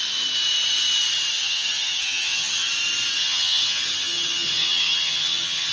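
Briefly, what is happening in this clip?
Electric rotary car polisher running steadily with its pad pressed against a car door's paint, a loud high motor whine with a rubbing hiss, buffing out dull paint.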